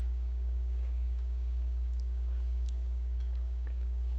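Steady low hum with a few faint, short clicks, like small objects being handled.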